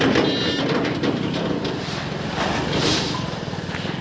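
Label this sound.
vehicle engine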